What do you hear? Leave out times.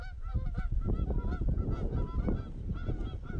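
Geese honking: many short calls overlapping and repeating, with wind rumble on the microphone underneath.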